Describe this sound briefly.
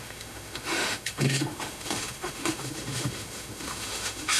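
Clear plastic shrink-wrap crinkling and being pulled off a cardboard box by hand.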